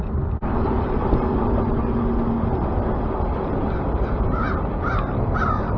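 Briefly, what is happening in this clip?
Steady wind and road noise from a moving bicycle.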